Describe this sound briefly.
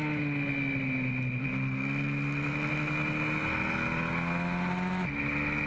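YCF 125cc four-stroke single-cylinder pit bike engine heard on board at racing speed, its pitch climbing and falling again and again as the rider accelerates out of corners and brakes into them.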